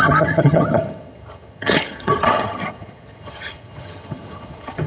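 A few short wooden knocks as wooden floor sample boards are handled and set down, the clearest ones about two seconds in, with fainter taps later.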